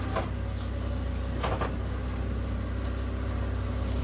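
Heavy diesel engine idling steadily with a deep, even drone, with a few sharp knocks: one about half a second in and a pair near two seconds.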